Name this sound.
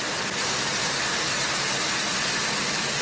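car engine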